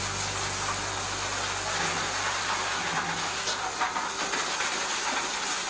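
High-pressure drain jetter spraying water through a turbo drill nozzle into a clogged toilet drain: a loud, steady hiss, with a low steady hum that fades out about three and a half seconds in.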